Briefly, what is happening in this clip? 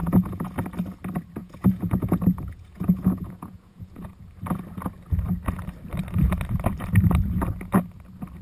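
Water splashing and slapping against a stand-up paddleboard's hull as it is paddled, heard close to the board's deck, with the irregular wash of paddle strokes.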